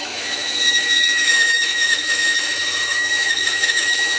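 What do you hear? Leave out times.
Benchtop band saw cutting a V notch into a piece of aluminium.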